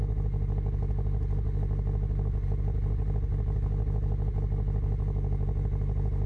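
Subaru WRX STI's turbocharged EJ257 flat-four idling steadily through its quad-tip exhaust while warming up after a cold start, with the cam lope of its freshly installed camshafts. A short whooping shout at the very start.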